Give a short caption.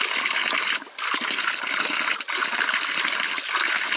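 Water running and splashing.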